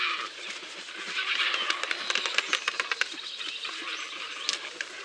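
A flock of white ibises calling in short, harsh bursts, with a run of rapid clicks and ticks about two seconds in.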